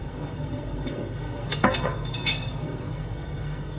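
A metal spoon clinks against the wok about three times, close together, around two seconds in, over a steady low hum.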